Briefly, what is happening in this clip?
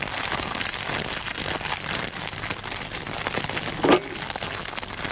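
A dense, steady crackling hiss made of many fine clicks, like rain or sizzling.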